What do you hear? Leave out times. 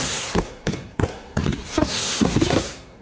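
Consumer firework barrage cakes firing in rapid succession: a dense run of shots and bangs, with several short patches of hiss.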